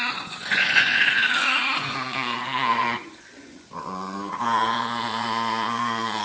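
Small dog growling as a hand tries to take its bone: guarding the bone. One growl, a short break about three seconds in, then a second, steadier growl held for about four seconds.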